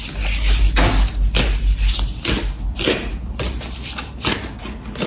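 A deck of oracle cards being shuffled by hand: a run of quick, irregular card snaps and slaps.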